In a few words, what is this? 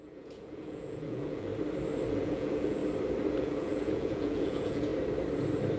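ambient noise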